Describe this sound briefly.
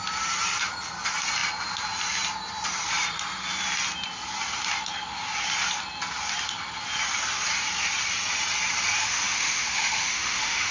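Toy Airbus A380 plane driving across a tiled floor: its motor and plastic gears whirring with rapid clicking.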